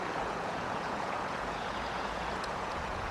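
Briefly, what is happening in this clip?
Steady outdoor rushing noise, like running water.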